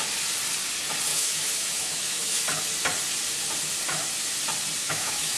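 Shrimp and squid sizzling in hot oil in a frying pan, with a steady hiss. A wooden spatula stirs them, scraping and knocking against the pan several times.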